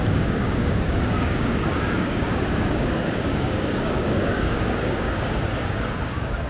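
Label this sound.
surf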